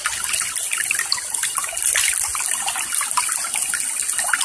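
Water of a shallow stream trickling over stones, a fizzy, crackling running sound that grows louder for a moment about two seconds in.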